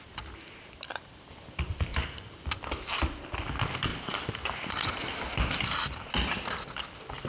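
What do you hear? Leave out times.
Irregular clicks, rustles and soft knocks of a cat and a dog moving about on a mat close to the microphone.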